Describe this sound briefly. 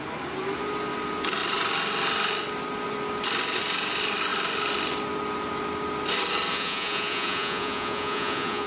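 Wood lathe motor spinning up to speed with a steady whine, while a half-inch bowl gouge cuts the unopened pine cone in a series of passes, each pass a rough scraping hiss.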